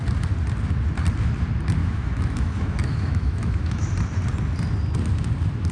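Several basketballs dribbled at once on a hardwood gym floor, a dense overlapping patter of bounces in a large gym, with a few short high squeaks midway.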